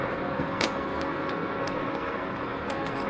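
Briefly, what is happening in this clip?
A steady background hum with a few faint clicks as pumpkin flowers are turned by hand in thick gram-flour batter in a steel bowl.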